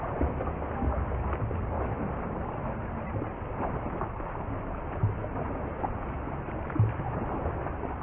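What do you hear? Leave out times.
Pool water splashing and lapping at the surface, with the splashes of a swimmer's front-crawl strokes: a steady wash of water noise with many small irregular slaps.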